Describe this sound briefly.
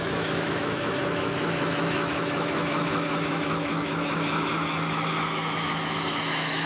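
Farmall M tractor's four-cylinder engine running steadily under load as it pulls the weight sled.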